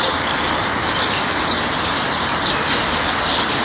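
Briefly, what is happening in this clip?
Small wild birds chirping, many short high calls and quick glides over a steady background of outdoor noise.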